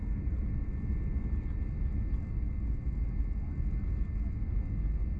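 Boeing 737-800's CFM56 jet engines running steadily as the airliner taxis, heard from inside the cabin: a dense low rumble with a thin, steady high whine over it.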